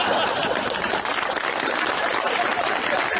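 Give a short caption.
Studio audience applauding and laughing in reaction to a joke: a dense, steady run of many hands clapping.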